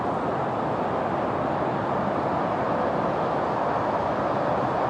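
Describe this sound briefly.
A commercial jet airliner landing: a steady, loud wash of engine and background noise.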